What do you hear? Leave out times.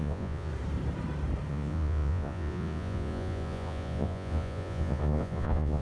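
Engine of a moving road vehicle running, its pitch rising and falling as it speeds up and slows, with wind buffeting the microphone.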